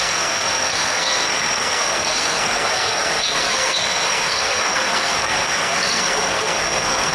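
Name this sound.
insect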